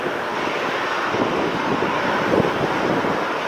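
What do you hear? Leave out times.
Strong wind buffeting the microphone, mixed with the steady noise of jet airliners, an Airbus A321 and a Boeing 737, taxiing past.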